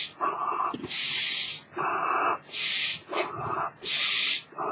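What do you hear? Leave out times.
A person blowing up a large balloon duck by mouth: quick breaths drawn in alternate with puffs of air blown into the balloon, about four breaths in a steady rhythm.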